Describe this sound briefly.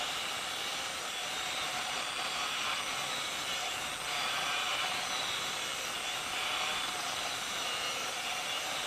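Handheld angle grinder running with its disc grinding the steel of a kukri blade: a steady whine over a grinding hiss.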